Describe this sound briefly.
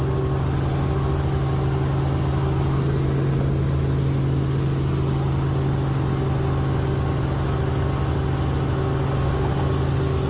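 Steady drone of a light helicopter's engine and rotor, heard from inside the cabin as it climbs in flight.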